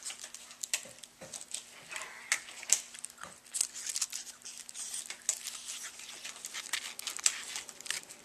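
Disposable exam gloves being pulled onto the hands: steady crinkling and rustling of the thin glove material, broken by many quick little clicks and snaps.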